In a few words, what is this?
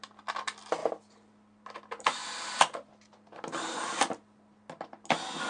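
electric screwdriver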